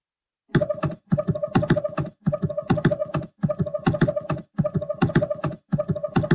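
Computer keyboard typing, with clicks in short repeated chunks cut apart by abrupt silent gaps, starting about half a second in. It sounds looped.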